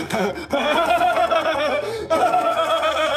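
Men laughing loudly in long runs of quick ha-ha pulses, broken by two short breaths.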